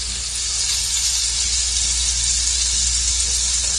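Butter melting and sizzling with minced garlic in a nonstick pot: a steady, even hiss.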